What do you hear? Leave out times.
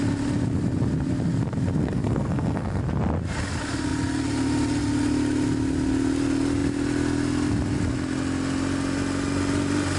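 BMW GS motorcycle engine running under way.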